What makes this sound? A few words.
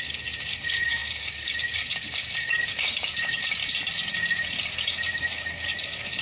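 frying oil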